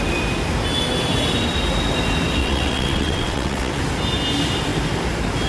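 Steady low rumbling background noise with no speech, with a few faint, thin high-pitched tones that come and go.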